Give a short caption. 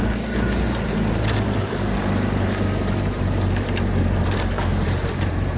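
Motorboat engine running steadily, with wind buffeting the microphone.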